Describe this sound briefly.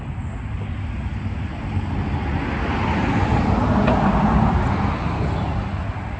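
A vehicle passing by.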